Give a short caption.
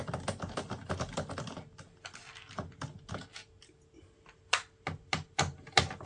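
Clicking, tapping and rattling of the plastic and metal parts of an opened Sharp GF-9494 boombox being taken apart by hand, with a screwdriver working its screws.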